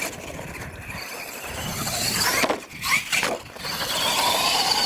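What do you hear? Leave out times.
Radio-controlled monster truck's motor whining, rising and falling in pitch as it is throttled up and down, and cutting out briefly a few times.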